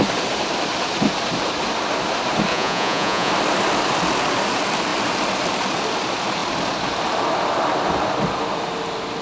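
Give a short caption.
Automatic car wash rinse jets drumming water onto the windshield and body, heard from inside the car as a steady rushing noise.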